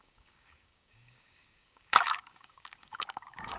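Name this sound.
scuba bubbles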